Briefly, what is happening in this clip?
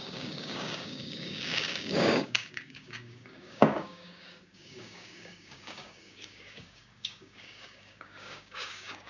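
Handheld kitchen blowtorch hissing steadily with crackles as its flame melts cheese slices on a burger.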